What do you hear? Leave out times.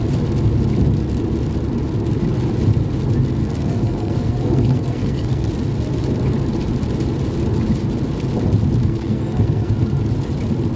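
Steady low road rumble heard from inside a car travelling at freeway speed on rain-soaked pavement, with tyre noise from the wet road.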